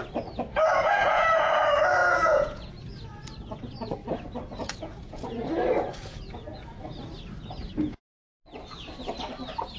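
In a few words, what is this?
rooster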